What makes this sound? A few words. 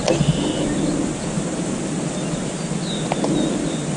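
ambience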